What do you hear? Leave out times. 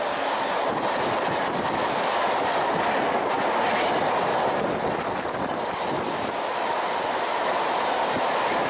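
Tejas Express, hauled by a WAP-7 electric locomotive, passing at speed on the next track, close by: a loud, steady rush and rattle of coaches and wheels on the rails.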